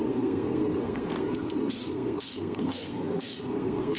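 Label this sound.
hammer on anvil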